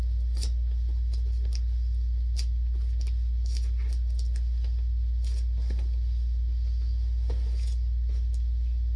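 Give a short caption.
Cardboard shipping box being pulled open by hand, with scattered sharp crackles and clicks of packing tape and cardboard flaps over a steady low hum.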